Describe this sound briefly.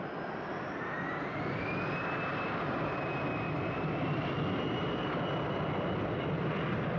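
IBEX Airlines regional jet's turbofan engines spooling up for takeoff.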